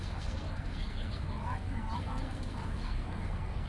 中正紀念公園, Taipei City - in the Park
in the Park, birds sound
Binaural recordings, Sony PCM D100 + Soundman OKM II
Xìnyì Road, 13號3樓, 30 March 2014, ~16:00